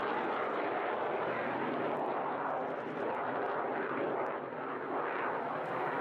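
Twin F119 turbofans of an F-22A Raptor in flight: a loud, steady, rough jet roar that dips slightly about four seconds in.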